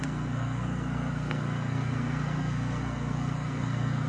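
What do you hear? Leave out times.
Steady low hum of an SST 2200 Turbo vacuum furnace running with its vacuum pump on, holding the chamber under vacuum while it heats up. A few faint ticks sound over the hum.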